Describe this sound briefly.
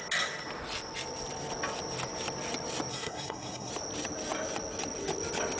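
Rubbing and rustling as rock-wool insulation strips are handled and pressed flat.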